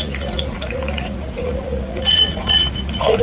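Small dog eating dry kibble from a ceramic bowl: faint, scattered clinks of kibble and muzzle against the bowl, with a couple of louder clinks about two and a half seconds in.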